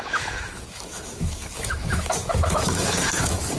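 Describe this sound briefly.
Modern Game chickens clucking in scattered short clucks.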